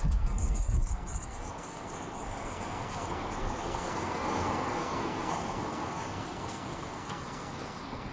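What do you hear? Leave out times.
Tram running along the tracks, heard from inside the car, a steady rumble and rolling noise that swells a little mid-way.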